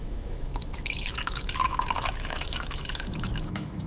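Hot water pouring from a kettle into a ceramic mug, splashing and trickling as the mug fills, the stream thinning out near the end.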